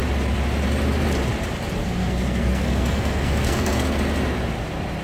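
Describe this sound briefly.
Scania OmniCity bus's engine heard from inside the saloon as the bus drives.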